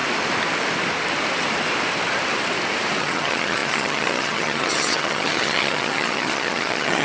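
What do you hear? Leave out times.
Steady rush of fast-flowing river water over rocks, the Virgin River running high and muddy.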